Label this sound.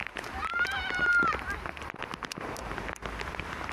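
kiai shout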